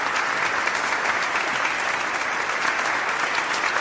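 Steady, dense applause: many hands clapping at once.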